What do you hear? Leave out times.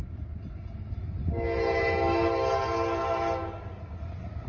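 Freight locomotive's multi-note air horn sounding as the train approaches.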